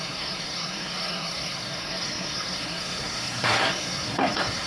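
Steady electrical hum with a faint hiss. Near the end come a short rustle, a sharp click and a few small knocks.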